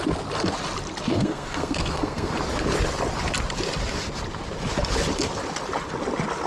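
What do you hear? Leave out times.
A hooked sockeye salmon splashing and thrashing in shallow river water as it is hauled to the bank, in irregular bursts over steady wind and river noise.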